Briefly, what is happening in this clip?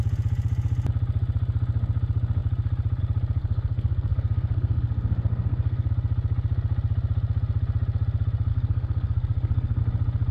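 A loud, steady low mechanical drone, like an engine idling, unchanging throughout.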